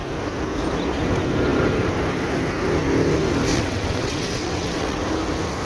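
Rolls-Royce Trent 700 turbofans of an Airbus A330-300 at climb power: a steady, distant jet roar as the airliner climbs away after takeoff. It cuts off abruptly near the end.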